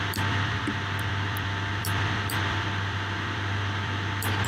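A few faint computer-mouse clicks over a steady low hum and hiss of the recording room.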